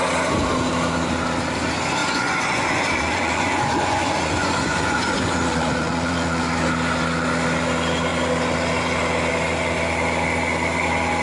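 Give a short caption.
Kubota DC-105X rice combine harvester running steadily as it cuts the crop: a constant diesel engine drone with the noise of its threshing machinery over it.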